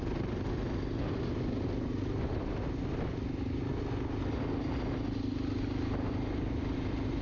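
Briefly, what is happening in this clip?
Enduro motorcycle engine running steadily while riding, its note holding fairly even throughout.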